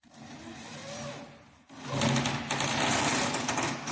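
Handheld electric drill running in two spells: a softer one, then a louder, longer one from about two seconds in.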